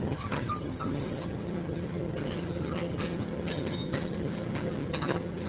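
A steady, low machine hum with a few light clinks and clatters of cookware over it, at about two and a half to three and a half seconds in and again near five seconds. The hum drops abruptly in level just under half a second in.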